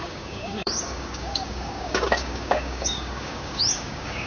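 Birds calling: several short, quickly rising whistled chirps, a dove's soft low coos in the first couple of seconds, and a few sharp clicks around the middle.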